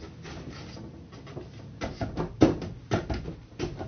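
Wooden tongue-and-groove planter boards knocking and clattering as they are slid down into the grooves of the corner posts and pushed into place. Quiet at first, then from about halfway a quick run of sharp wooden knocks, one of them louder.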